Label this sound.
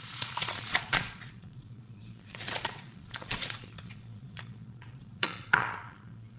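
paper bag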